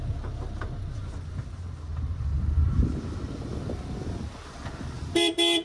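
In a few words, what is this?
car horn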